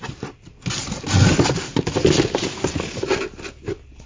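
A cardboard shoebox being handled and opened, with tissue paper rustling and crinkling and light knocks of cardboard. It starts about half a second in and dies away near the end.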